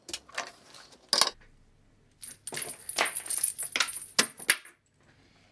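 Small metal aviation connectors and cable clinking and rattling as they are handled and plugged into a panel socket. There are a few sharp clicks about a second in, then a longer bout of clatter with a steady high whine under it that stops about five seconds in.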